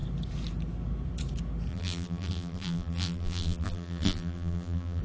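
Torx driver working the small screws of linen micarta knife handle scales: scattered faint clicks and scrapes of metal bit against screw head, with one sharper click near the end, over a steady low hum.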